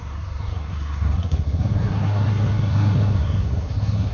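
A motor vehicle's engine passing, a low hum growing louder to about three seconds in and then easing off.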